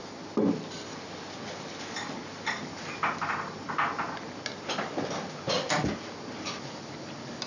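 Dishes and utensils being handled at a counter: a dull thump just over half a second in, the loudest sound, then a scatter of light clicks and knocks, with two sharper knocks close together near the six-second mark.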